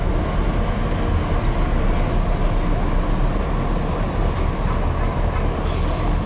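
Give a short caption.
Street traffic ambience: a steady low rumble of passing cars.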